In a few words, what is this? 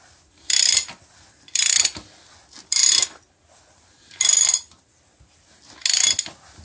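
ratchet wrench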